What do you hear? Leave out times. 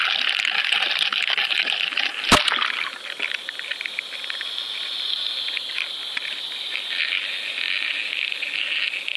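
Underwater sound picked up by a GoPro in its housing as it goes into a deep fishing hole.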